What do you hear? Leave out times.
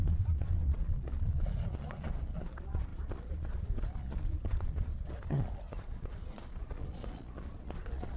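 A runner's footfalls on a tarmac promenade in a steady rhythm, with wind rumbling on the microphone.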